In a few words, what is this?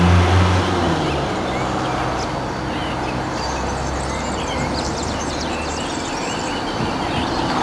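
birds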